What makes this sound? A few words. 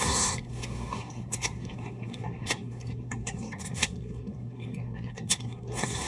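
eating noodles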